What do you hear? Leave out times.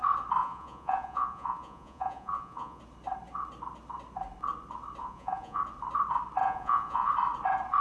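Slotted wooden blocks struck with yarn mallets in a fast, even rhythm of short knocks on a few different pitches.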